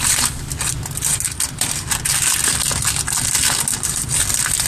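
Packet crinkling as it is handled, an unbroken run of sharp crackles.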